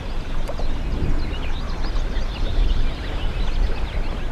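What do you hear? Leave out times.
Wind buffeting the microphone in uneven gusts, with many small birds chirping and singing throughout.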